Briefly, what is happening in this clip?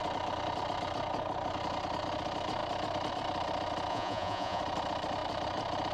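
A motorcycle engine running at a steady pitch.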